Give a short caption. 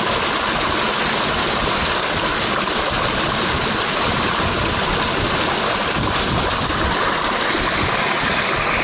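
Mountain river water running: a steady rushing.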